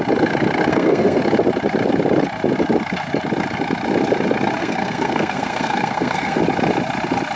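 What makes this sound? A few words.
tractor engine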